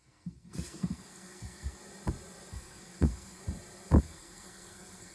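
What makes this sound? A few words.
water tap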